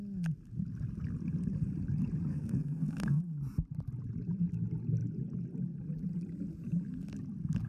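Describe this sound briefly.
Muffled, low-pitched water noise from snorkeling in the water, with gurgles and a few sharp knocks.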